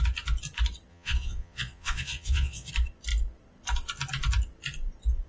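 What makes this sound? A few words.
keyboard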